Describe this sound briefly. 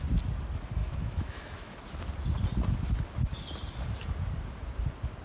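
A cat and dogs scuffling on gravel: paws scrabbling and small pebble clicks.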